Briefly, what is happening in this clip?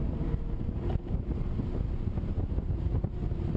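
Audi B5 S4's 2.7-litre twin-turbo V6 heard from inside the cabin at track pace, its pitch climbing under acceleration and dropping off for braking, several times over.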